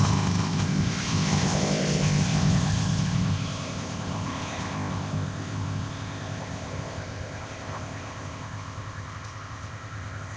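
A motor vehicle's engine passing by: a steady low engine hum, loudest about one to three seconds in with its pitch dropping, then fading away.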